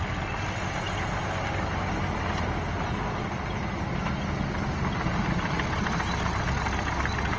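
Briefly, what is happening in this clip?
Diesel dump truck engine running with a steady low hum.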